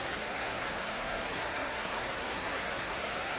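Steady rain falling on a yard and the plants around it, an even, unbroken hiss.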